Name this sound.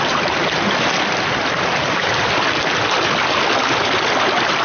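stream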